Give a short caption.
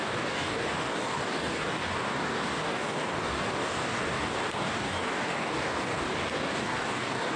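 Rapids of a shallow mountain stream rushing over boulders: a steady, even water noise.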